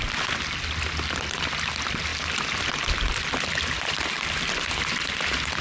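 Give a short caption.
Rain falling on the water's surface: scattered drops pattering that grow denser.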